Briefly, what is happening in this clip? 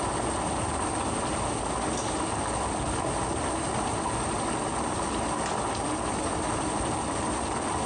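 Pot of chicken asado simmering on the stove, a steady hiss.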